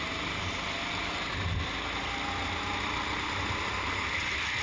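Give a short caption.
Go-kart driving at speed, its motor's pitch rising again and again as it picks up speed, under a steady rushing noise.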